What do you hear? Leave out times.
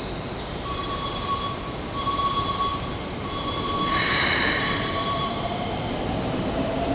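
Keikyu 1500-series local train pulling into the platform.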